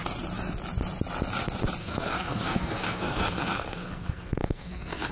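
Scattered sharp clicks and rustles of a plastic tarp and a bamboo winnowing tray as rice paddy is handled for winnowing, with a quick run of louder knocks about four seconds in, over a steady faint high hiss.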